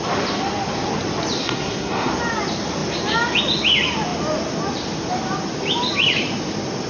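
Birds calling: a repeated pair of sharp, downward-sweeping chirps every two to three seconds, with softer, lower chirping notes in between.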